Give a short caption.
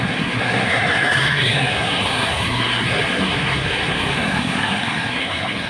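Engine of an odong-odong tourist-train vehicle running as it pulls slowly away, over street traffic noise.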